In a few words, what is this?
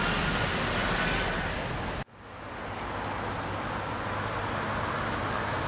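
truck engine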